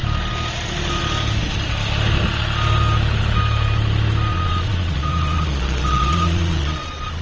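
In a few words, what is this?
reversing alarm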